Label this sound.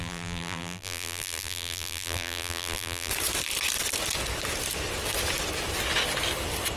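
corn husk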